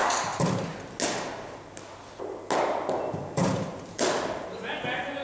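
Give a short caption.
Cricket balls knocking in an indoor net.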